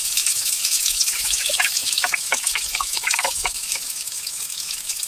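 Fish fingers frying in oil in a pan: a steady high sizzle with irregular crackles and pops, thickest about two to four seconds in.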